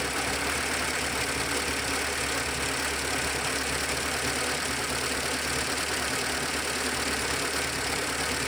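Mitsubishi Colt T120SS carburetted engine idling steadily, heard up close in the engine bay.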